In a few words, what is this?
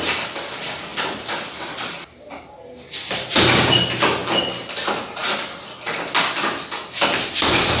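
punching bag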